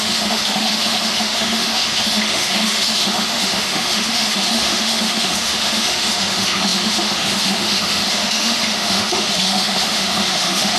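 Bathroom faucet running steadily into a sink.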